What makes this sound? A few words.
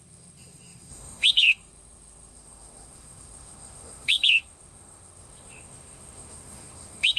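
bulbul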